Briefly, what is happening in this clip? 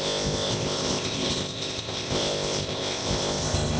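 Echo two-stroke gas string trimmer running at high speed, cutting thick, overgrown grass.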